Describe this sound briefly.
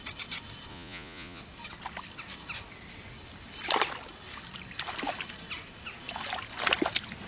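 Small crappie splashing at the water's surface as it is reeled in and landed, with scattered short splashes, drips and clicks.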